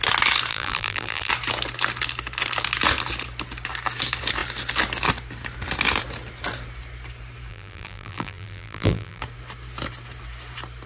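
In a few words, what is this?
foil wrapper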